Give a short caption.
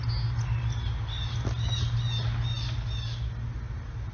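Small songbirds singing outdoors: repeated high chirps and quick trills, several birds overlapping, over a steady low background hum.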